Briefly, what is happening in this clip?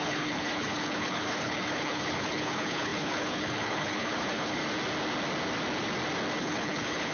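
Electric motor and propeller of a Bixler 3 foam FPV plane running at a steady throttle: a constant low hum and a high whine over heavy wind rush, heard through the onboard camera's microphone.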